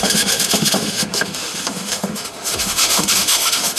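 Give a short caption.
Metal brush scraping and scrubbing burnt-on pellet buildup out of a Ninja Woodfire grill's pellet box, in quick irregular strokes.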